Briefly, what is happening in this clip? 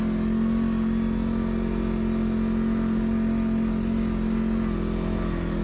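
ATV engine running at a steady riding pace on a rough dirt track.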